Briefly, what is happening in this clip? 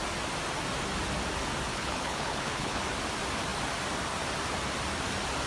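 Steady rush of running water, an underground stream or waterfall, heard as a constant even hiss.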